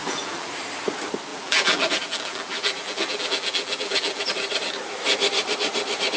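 EZE-LAP diamond hone scraping in quick back-and-forth strokes along the steel blade of a pair of bypass pruners, sharpening the edge. The strokes come loudest in a short spell about one and a half seconds in and again over the last second and a half.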